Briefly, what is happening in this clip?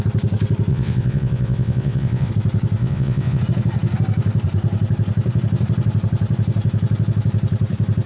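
Neptune 125 motorcycle engine idling steadily through an aftermarket muffler.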